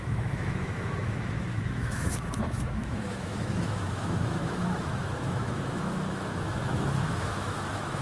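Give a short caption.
Car engine running with road noise, heard from inside the cabin while driving along a mud-covered, flooded street.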